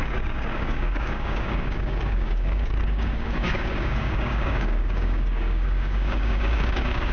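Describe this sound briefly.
Heavy truck's engine running steadily with a deep rumble, heard from inside the cab as it creeps along a rough, muddy road.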